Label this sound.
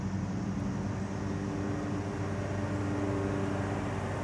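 lawn mower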